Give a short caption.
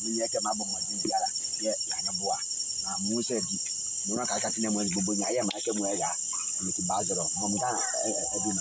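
A steady high-pitched chorus of night insects such as crickets, running unbroken, with people talking over it in bursts.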